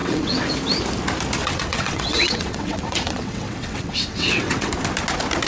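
Pigeons cooing faintly, with several short, high bird chirps and two runs of quick light clicks and taps.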